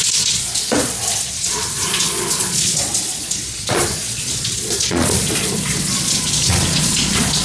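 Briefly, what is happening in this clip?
Water running and dripping off a car's soapy body during a hand car wash, with many small drips and splashes.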